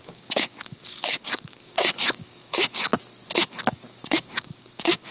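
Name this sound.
baby feeding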